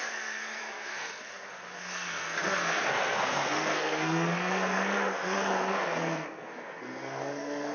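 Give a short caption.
Rally car engine revving hard on a snow circuit, its pitch climbing and dropping again and again as the driver works the throttle and gears while the car slides.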